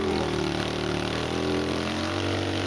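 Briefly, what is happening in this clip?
Motorcycle doing a burnout: the engine is held at high revs while the rear tyre spins on the pavement.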